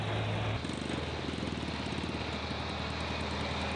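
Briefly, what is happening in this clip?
Engines of a kid-size mini Jeep and a John Deere farm tractor with a front loader running as they drive. The steady engine hum changes pitch abruptly a few times as the shots change.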